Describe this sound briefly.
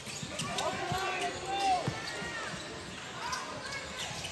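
Basketball bouncing on a hardwood gym floor during a fast break, with sneakers squeaking in short chirps several times, over the din of players and spectators in the gym.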